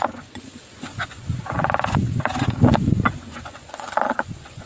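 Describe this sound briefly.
Chef's knife slicing an onion into half-rings on a wooden cutting board: sharp knocks of the blade on the board and crunchy cuts through the onion, coming irregularly.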